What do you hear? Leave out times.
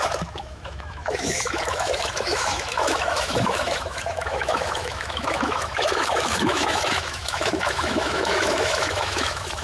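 Shallow river water splashing and trickling as a child wades and gropes through it with his hands.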